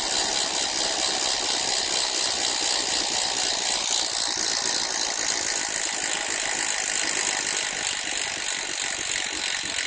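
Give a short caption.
Freehub of a Giant P-R2 rear wheel clicking as the wheel coasts with the cassette held still: a fast, even stream of ratchet clicks, mostly high-pitched.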